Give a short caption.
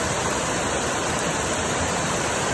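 Steady rain falling, a dense even hiss.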